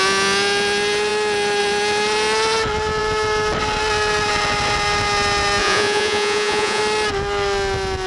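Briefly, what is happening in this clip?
Kawasaki ZX-6R's inline-four engine running hard at high revs under way, its pitch holding and slowly rising.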